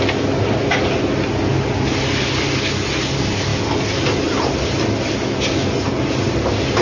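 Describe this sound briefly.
Sauce sizzling in an iron wok over a steady roar and hum.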